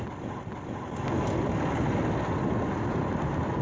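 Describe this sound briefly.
Steady engine and road noise of a vehicle moving along a city street, with traffic around it.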